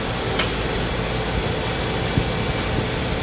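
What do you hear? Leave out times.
Mori Seiki NH6300DCG II horizontal machining center running through tool changes with its chain tool magazine: a steady mechanical hum with a few faint clicks and knocks.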